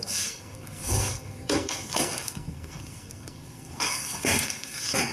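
About half a dozen sharp knocks and clicks from handling dishes and cookware, the loudest near the end.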